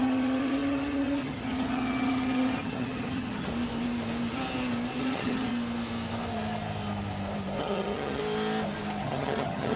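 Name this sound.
race car engine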